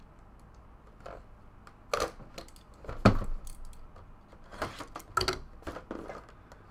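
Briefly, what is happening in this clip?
The wrapping on a cardboard trading-card box is slit with a box cutter and torn off, crinkling. Irregular scrapes and clicks come from the box being handled, with several louder rustling bursts.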